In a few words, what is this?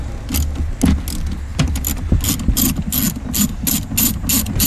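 ratchet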